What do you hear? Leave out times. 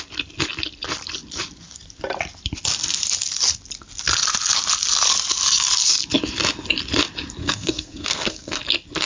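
Close-miked mukbang eating: wet chewing and crunching of a mouthful of spicy stir-fried cuttlefish wrapped in steamed cabbage, a dense run of small clicks and smacks.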